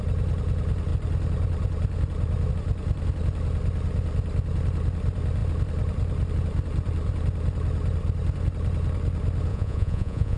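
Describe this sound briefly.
Motorcycle engine idling steadily with a low, even throb.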